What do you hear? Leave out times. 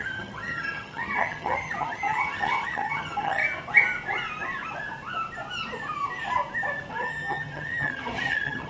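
Several American Bully puppies whining, with many short high-pitched cries overlapping one another.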